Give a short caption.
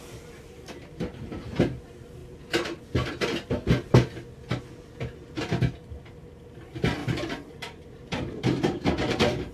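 Irregular knocks and clunks, like doors or fittings being handled, coming in clusters.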